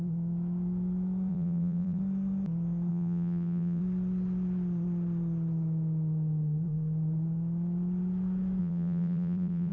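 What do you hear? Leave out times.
Honda CBR600RR inline-four engine, first revving up and down in quick snatches with the throttle blipped and cut.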